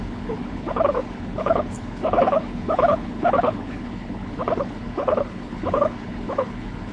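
Abyssinian guinea pig calling in a repeated series of short calls, roughly three every two seconds, with a brief pause about midway.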